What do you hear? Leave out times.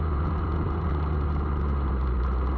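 A 500 mini sprint racing car's engine running hard, heard loud from onboard the car. Its pitch slides down and back up several times as the throttle comes off and goes back on through the corners.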